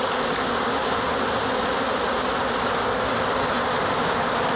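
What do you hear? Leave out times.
A honeybee swarm buzzing steadily.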